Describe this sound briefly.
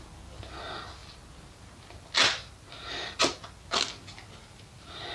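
Terry-cloth towel and turban being folded by hand: soft fabric rustling.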